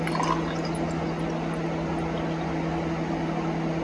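Steady electric hum of a small kitchen appliance running, with a few faint clicks and trickles near the start.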